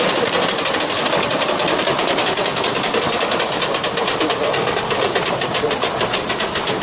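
Gauge 1 live-steam LMS Black Five model locomotive running, its exhaust chuffing in a quick, even beat of several puffs a second with steam hiss.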